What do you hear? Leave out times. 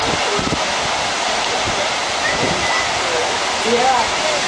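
Steady wash of ocean surf breaking on a beach, with faint, indistinct voices of people in the background.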